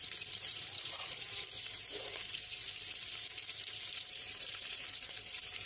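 Onion and bell pepper pieces sizzling in hot oil in a frying pan: a steady hiss with small crackles throughout.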